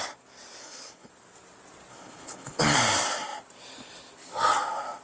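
A man's strained grunts and heavy breaths of effort, three of them: one at the start, a longer one with a falling groan about three seconds in, and another near the end, as he forces tight rubber rim savers onto a Onewheel wheel rim.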